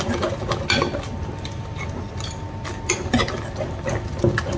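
Wire whisk mixing a thick tuna-and-egg batter in a glass bowl, the wires clicking and tapping irregularly against the glass, with a few sharper clicks about a second in, around three seconds and near the end.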